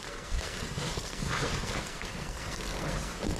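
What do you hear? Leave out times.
Mountain bike riding down a wet, rooty dirt trail: tyres rolling over soft mud and leaves, with the chain and frame rattling and clattering over bumps.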